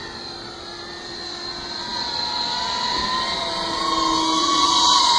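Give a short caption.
Radio-controlled B-2 flying-wing model and a chasing 5-inch FPV quadcopter flying past overhead.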